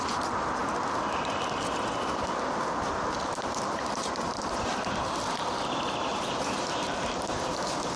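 Steady outdoor hiss with scattered small clicks and rustles, more of them in the second half, as birch twigs are handled and bound into a bath whisk.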